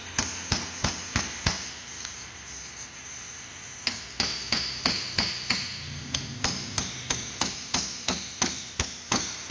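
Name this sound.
hammer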